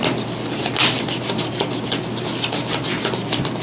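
Trading cards being handled on a table playmat: a run of light clicks and taps as cards are slid, picked up and set down, with a sharper snap about a second in.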